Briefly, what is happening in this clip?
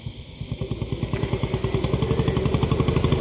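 A motor vehicle's engine passing by.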